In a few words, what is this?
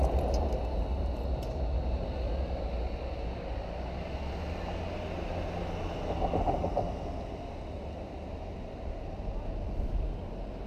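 tram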